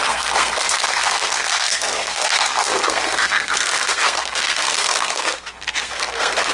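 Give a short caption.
Inflated latex twisting balloon being handled, rubbed and twisted between the hands, a continuous rubbing and creaking of latex.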